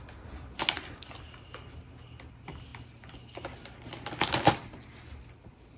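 Foil snack-bar wrapper crinkling as it is handled and opened: faint crackles and small ticks, with two louder bursts of crinkling, about a second in and around four and a half seconds in.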